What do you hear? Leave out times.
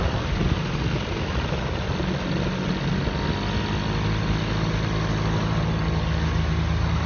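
Quad bike engine running as the bike is ridden over a dirt track, its note stepping up and down with the throttle.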